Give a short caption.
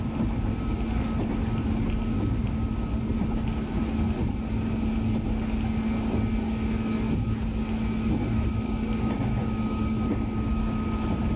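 103 series electric train running at a steady speed: the MT55A traction motors and gears give a steady whine over rumbling wheel and rail noise.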